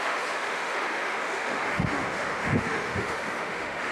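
Congregation applauding steadily, with a few brief voices mixed in about halfway through.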